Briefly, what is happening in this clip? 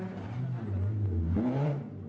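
Rally car engines revving hard as the cars accelerate past, pitch climbing as they pull away.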